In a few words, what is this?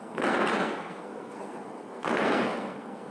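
impact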